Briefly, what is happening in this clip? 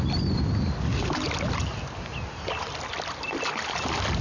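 A hooked carp splashing and thrashing at the surface as it is drawn over a landing net.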